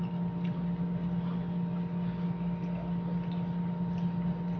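Cooked shrimp being peeled by hand, with faint small clicks and squishes as the shell comes away, over a steady low hum.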